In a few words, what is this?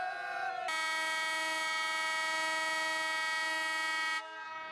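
train horn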